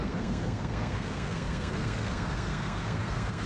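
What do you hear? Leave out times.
A 600cc inline-four sport bike running at low revs.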